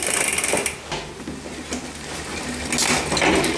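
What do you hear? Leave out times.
Bicycle drivetrain turned by hand on a 2010 Gary Fisher Hi-Fi Pro: the chain runs over the rear cassette and derailleur with a fast, uneven clicking and rattling.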